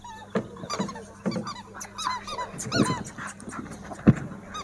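Rottweiler puppy yelping and whining in a rapid run of short, high cries. A single sharp snap about four seconds in is the loudest sound.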